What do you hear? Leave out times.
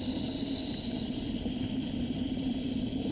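Steady hum of a water pump or aerator running in a herring holding tank, with a constant rush of moving water; it holds unchanged throughout.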